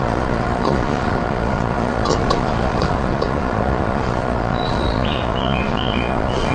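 A small bird chirping a repeated two-note phrase, high then lower, through the second half, over the steady hum of a stopped electric train. A few sharp clicks come in the first half.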